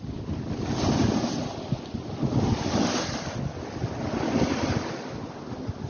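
Bow wave and spray rushing along the hull of a Tartan 34 C sailboat beating into the wind as it cuts through the waves, washing in surges every second or two. Wind buffets the microphone underneath.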